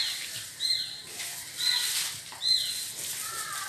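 A bird chirping: four short, high calls, each falling in pitch, coming about once a second.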